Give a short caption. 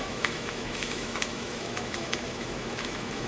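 A spatula stirring a large pot of steaming jollof rice: irregular soft scrapes and taps against the metal pot.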